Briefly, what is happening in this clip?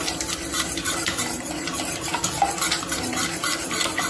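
Eggs beaten by hand with a metal whisk in an enamel pot.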